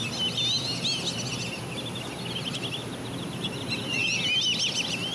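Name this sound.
bird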